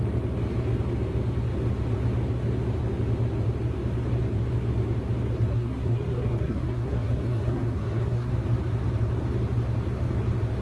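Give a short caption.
Light propeller aircraft's engine running steadily in flight, a constant loud drone.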